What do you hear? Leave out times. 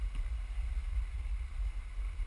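Wind buffeting an action camera's microphone as a skier descends a groomed run, a heavy rumble, with the steady hiss of skis running over the snow.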